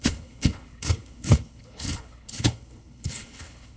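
Large kitchen knife chopping crunchy, crisp-cooked bacon on a plastic cutting board: about eight uneven knife strikes, roughly two a second.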